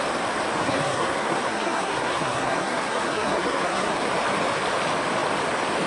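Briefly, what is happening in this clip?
The River Spey's current flowing over its stony bed: a steady, even rush of moving water.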